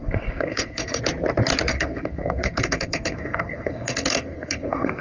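Rotary selector switch of a Wavetek handheld multimeter being turned to a resistance range, clicking through its detents in several quick runs of sharp clicks.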